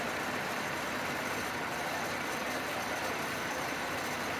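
Fire engine running steadily, a loud, even noise that does not change.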